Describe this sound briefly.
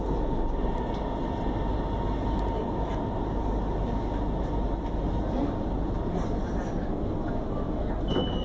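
Steady rumble and murmur inside the carriage of a Chinese-built CSR electric multiple unit.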